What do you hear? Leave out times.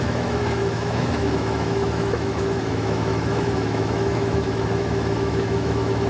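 Kawasaki Mule Pro-FXT side-by-side's three-cylinder engine running steadily under way on a dirt trail, heard from on board.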